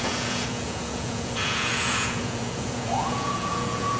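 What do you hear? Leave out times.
Busellato Jet C21 CNC router running.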